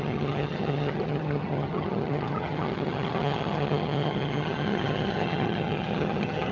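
Racing jet skis running at speed across the water, a steady engine note at even pitch with a hiss of spray.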